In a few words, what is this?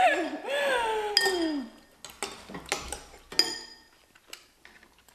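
laughter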